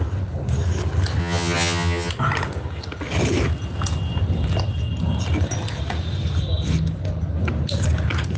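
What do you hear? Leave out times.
Scattered clicks, taps and rustles of a phone being handled close to its microphone.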